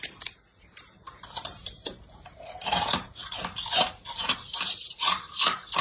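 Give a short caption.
Chunks of ice being bitten and chewed close to the microphone.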